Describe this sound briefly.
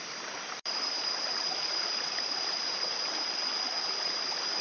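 Shallow stream rushing over rocks.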